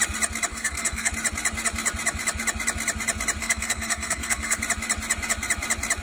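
Honda CB125R's single-cylinder engine being turned over on its electric starter for a compression test, with the gauge in the spark plug hole so it cannot fire. It makes an even, rapid pulsing over a steady starter whine, and the reading climbs to a little over 100 psi.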